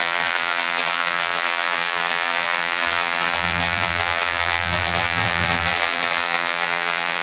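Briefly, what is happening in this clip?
Waterfall: a steady rush of water falling down a rock face.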